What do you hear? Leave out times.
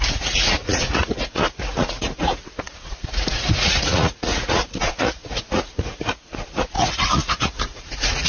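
Close-up crunching and chewing of soft, powdery ice and freezer frost.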